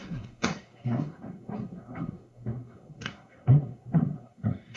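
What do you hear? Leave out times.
A door being opened and shut, with a string of faint, irregular knocks and shuffles.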